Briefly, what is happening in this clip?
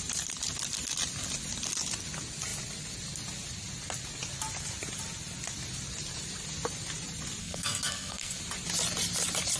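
Clinks and scrapes of a metal spoon against a small stainless steel cup, in several short bursts, as instant coffee is stirred, over a steady hiss.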